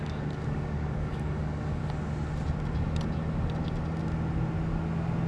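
Car interior noise while driving: a steady low hum of engine and road noise heard inside the cabin, with a few faint ticks.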